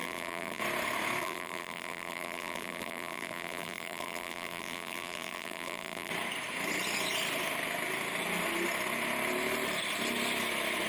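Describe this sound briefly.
Go-kart engine running continuously, its pitch rising and falling as the kart accelerates and slows through the corners, heard from onboard the kart.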